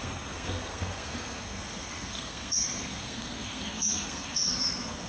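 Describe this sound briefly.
Outdoor birdsong.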